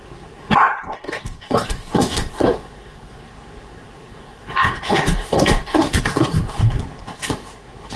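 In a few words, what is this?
dog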